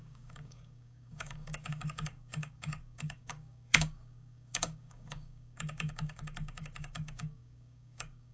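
Computer keyboard typing in short runs of keystrokes, with a few louder single strikes about three and a half and four and a half seconds in. A low steady hum sits underneath.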